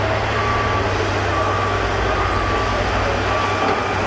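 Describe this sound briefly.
Diesel engines of heavy loaders, including a Caterpillar 950E wheel loader, running steadily, with a reversing alarm beeping repeatedly over them.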